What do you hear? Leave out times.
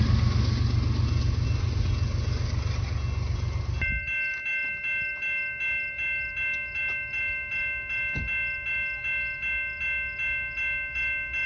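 Grade-crossing warning bell ringing with an even beat while an approaching freight locomotive sounds two long blasts on its multi-note air horn for the crossing.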